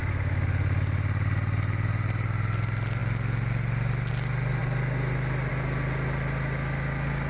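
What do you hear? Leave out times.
Triumph Bonneville T120 parallel-twin engine running at road speed under the rider.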